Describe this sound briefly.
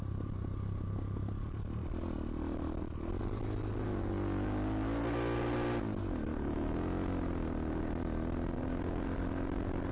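Motorcycle engine running under way, heard close from the handlebars.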